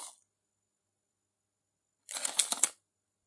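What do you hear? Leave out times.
Metal spoon stirring and scraping a gritty paste of vinegar, salt and flour in a small glass bowl.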